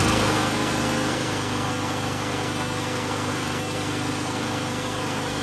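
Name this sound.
lawn mower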